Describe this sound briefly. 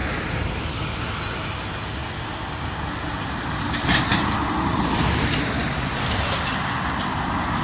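Jet airliner engines.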